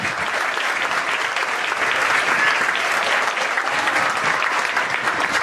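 Audience applauding steadily, a dense, even clatter of many hands clapping.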